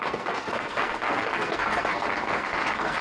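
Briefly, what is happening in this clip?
Audience applauding.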